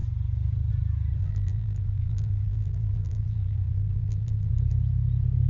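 A steady low engine drone, with scattered faint clicks over it.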